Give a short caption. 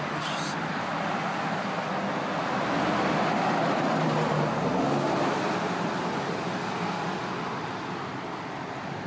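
Road traffic passing: steady traffic noise.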